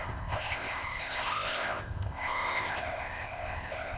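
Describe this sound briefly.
Electric motors and geared drivetrains of several radio-controlled scale crawler trucks whining, the pitch rising and falling as the throttle is worked on a loose rock climb.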